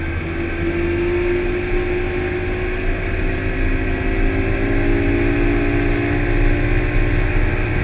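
Mercury OptiMax two-stroke outboard motor running steadily at cruising speed under a boat at speed, with the rush of water and the wake churning behind it.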